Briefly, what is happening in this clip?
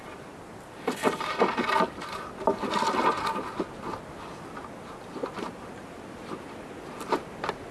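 Irregular knocks, clicks and scrapes of wood being handled, coming in three bursts with scattered single clicks between them.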